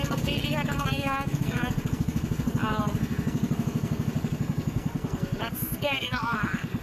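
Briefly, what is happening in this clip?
Motor of a small outrigger boat running steadily under way.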